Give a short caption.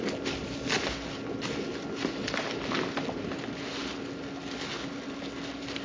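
Thin plastic grocery bags rustling and crinkling in irregular bursts as they are handled and rummaged through, over a faint steady low hum.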